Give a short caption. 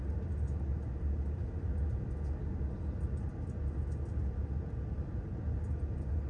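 Steady engine and airflow roar heard inside a jet airliner's cabin on final approach: a deep, even rumble with a faint steady high tone above it.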